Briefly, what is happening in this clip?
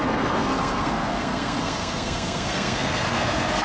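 Renault T truck driving past on a rain-soaked road, its engine running under a steady hiss of tyres on wet tarmac.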